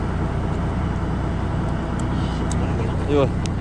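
Fishing boat's engine running steadily, a low even hum under sea and wind noise, with a few light clicks in the second half.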